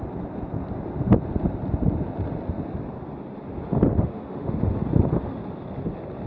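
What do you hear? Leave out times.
Wind buffeting the microphone over the rumble of the wheel suit's wheels rolling fast on asphalt, swelling and easing with a few sharp clicks.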